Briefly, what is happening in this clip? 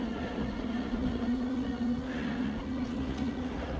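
Bike tyres rolling over a dirt trail, with wind buffeting the helmet-camera microphone.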